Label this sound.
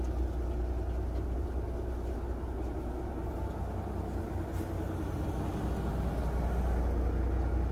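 boat engine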